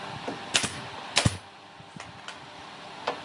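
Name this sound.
wooden boards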